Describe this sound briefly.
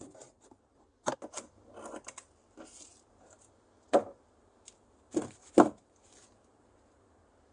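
Corrugated cardboard being handled and cut: rustling and rubbing of the sheets, a run of fine crackly cutting strokes, and several sharp knocks scattered through.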